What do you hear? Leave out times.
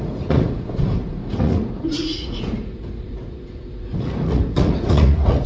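Bare feet thudding and stepping on padded gym mats.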